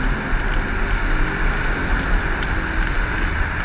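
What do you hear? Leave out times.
Steady traffic noise rumbling under a concrete road overpass, with an aerosol spray-paint can hissing at times as a red graffiti tag is painted onto the pillar.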